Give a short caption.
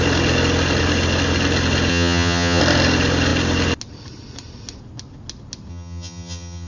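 Vertical milling machine running.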